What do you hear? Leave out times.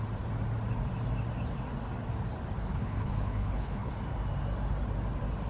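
Steady low rumble of background noise, with no distinct events, typical of distant traffic.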